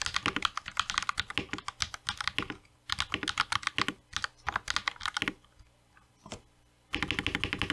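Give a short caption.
Typing on an RK61 60% mechanical keyboard with Akko CS Matcha Green switches lubed with Krytox 205g0 and foam in the case: quick runs of keystrokes broken by two short pauses.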